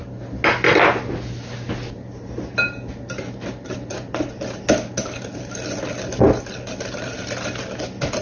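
Wire whisk beating flour into an egg, sugar and butter batter in a glass bowl, its wires clicking and tapping against the glass. One sharp knock about six seconds in is the loudest sound, and the clicks come faster near the end.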